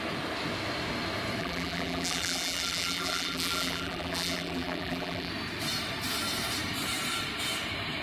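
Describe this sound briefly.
Electric locomotive hauling loaded goods wagons past: a steady loud rumble of wheels on the track and running gear.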